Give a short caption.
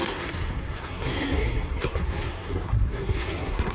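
Hooked wels catfish thrashing at the water's surface close to the bank while being played on a rod.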